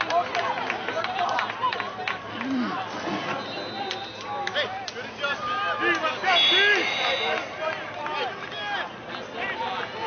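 Many overlapping voices of players, coaches and spectators talking and calling out along a football sideline, with a louder shout about six and a half seconds in and scattered sharp clicks.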